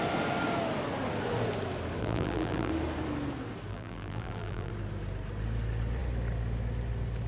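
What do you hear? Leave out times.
Engines of off-road 4x4 SUVs running as they drive past one after another on a muddy track.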